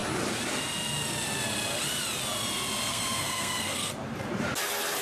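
Power drill boring small pilot holes through a truck's sheet-metal fender, its whine dipping and recovering in pitch. Near the end the sound switches abruptly to a steadier hum.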